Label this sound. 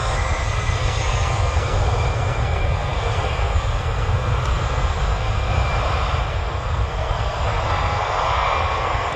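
aircraft engine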